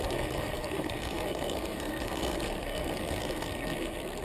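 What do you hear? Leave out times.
Wind and road noise from riding a road bike, heard through a handlebar-mounted action camera, a steady rushing that grows gradually louder over the stretch.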